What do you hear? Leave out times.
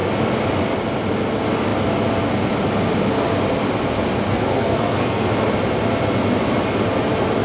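Steady machine hum of a powered Mitsui Seiki HS5A horizontal machining centre, its running pumps and motors giving a constant noise with faint steady tones.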